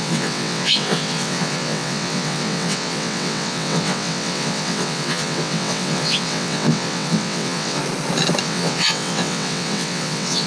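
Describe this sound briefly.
Steady rain pattering, with a few short, sharp high-pitched sounds on top.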